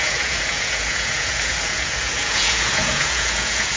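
Thin raw turkey steaks sizzling as they hit a very hot ridged grill pan. The sizzle is steady and loud, and swells about two and a half seconds in as a second steak is laid on.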